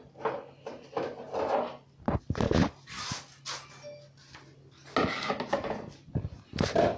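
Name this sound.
kitchen utensils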